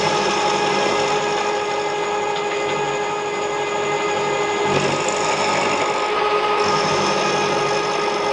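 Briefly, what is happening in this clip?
A milling machine's end mill cutting a slot into a metal blank.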